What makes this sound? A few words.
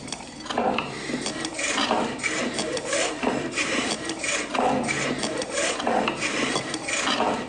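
scraping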